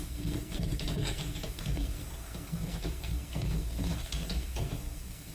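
Typing on a computer keyboard: faint, irregular keystrokes as a line of code is entered.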